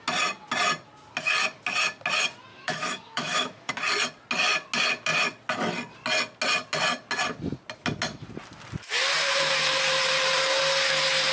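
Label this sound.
angle grinder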